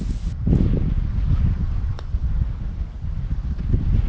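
Wind buffeting the microphone, a steady low rumble, with one faint click about halfway through as the putter strikes the golf ball.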